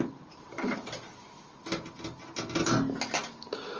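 Stanley knife cutting the point off a wooden cocktail stick: a few faint clicks and scrapes, with one sharper click about three seconds in.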